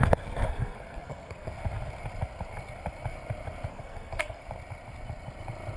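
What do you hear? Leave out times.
Motorcycle riding over a gravel road: a steady rough rumble of wind and road noise with the engine faintly under it, its note rising a few times as it picks up speed.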